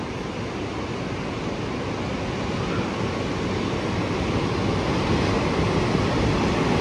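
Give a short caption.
Ocean surf breaking on a rocky shore, a steady wash of waves that grows slowly louder.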